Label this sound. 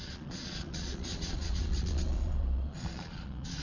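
marker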